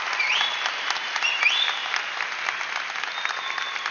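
Large crowd applauding and cheering in a big hall, with dense clapping and two short rising calls from the crowd early in the applause.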